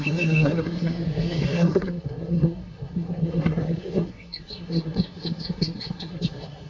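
Small boat's motor running at speed, a steady hum under wind and water rushing past. About halfway through, a parrot gives a quick run of short high chirps.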